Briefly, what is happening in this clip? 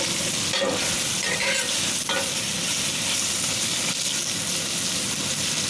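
Cornstarch-coated chicken pieces sizzling in hot bacon grease in a cast-iron Dutch oven.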